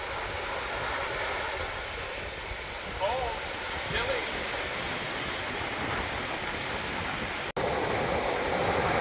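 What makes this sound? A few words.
ocean surf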